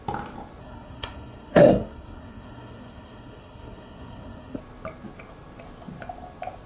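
Cork being worked out of a corked beer bottle: a few small creaks and clicks, then one loud pop about a second in as the cork comes free. A few soft clicks and taps follow.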